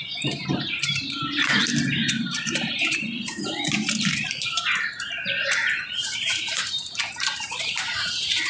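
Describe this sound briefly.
House crows feeding from a plastic bowl: scattered sharp knocks of beaks striking the bowl, wing flaps and bird chirps.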